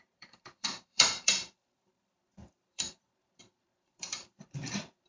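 Scattered light clicks and taps of a small steel bolt and a hard plastic foosball man being handled on a steel player rod as the bolt is fitted into the player's chest. The sharpest are two clicks about a second in, with fainter ticks later.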